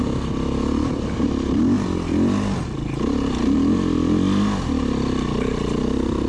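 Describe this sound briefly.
Dirt bike engine running as the bike is ridden.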